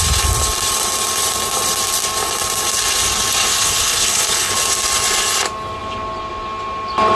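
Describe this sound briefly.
Stick (MMA) welding arc from a 2.5 mm Chem-Weld 8200 rutile-basic electrode.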